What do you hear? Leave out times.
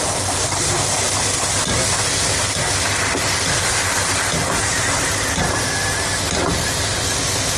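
Poori dropped into hot oil in a kadhai, deep-frying.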